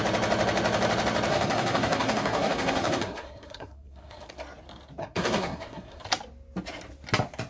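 Electric sewing machine stitching at a steady, fast speed, then stopping about two and a half seconds in. A few light clicks and knocks follow.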